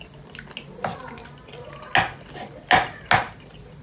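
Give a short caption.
Eating at a table.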